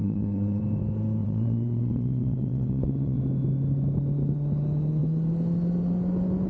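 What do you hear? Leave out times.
Kawasaki Z900's inline-four engine under way, its pitch climbing and falling as the bike speeds up and slows.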